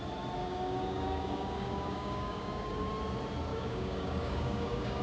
Allées Jean Jaurès, Toulouse, France - in the metro
in the metro
captation : C411 PP AKG Vibration Pickup on the Window / Zoom H4n